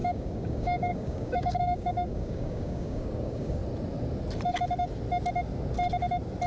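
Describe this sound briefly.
Metal detector sounding short, repeated beeps of one medium-pitched tone as the coil is swept back and forth over a buried target, in two clusters of several beeps each: the signal of a coin, which turns out to be a penny. Under it runs a steady low rush of surf and wind.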